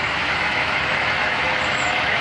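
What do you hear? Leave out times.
Fire trucks driving slowly past at close range, their diesel engines running steadily.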